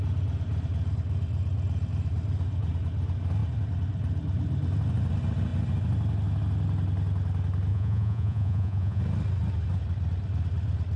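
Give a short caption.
2020 Harley-Davidson Forty-Eight's 1200 cc air-cooled V-twin, breathing through Khrome Werks slip-on mufflers, running at low, steady revs while riding, with a few brief rises in pitch.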